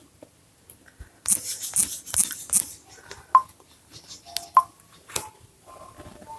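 Four sharp clicks about half a second apart, then a few fainter short clicks and blips: key taps on a smartphone's on-screen number keypad as a four-digit passcode is entered.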